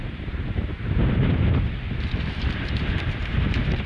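Wind buffeting an outdoor nest-camera microphone: a steady low rumble with a stronger gust about a second in. In the second half, faint scattered clicks and crackles.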